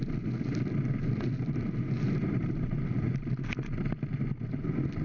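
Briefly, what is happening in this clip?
Water rushing and spraying over a wakeboard-mounted camera as the board skims along behind a towboat, with the boat's engine running steadily underneath.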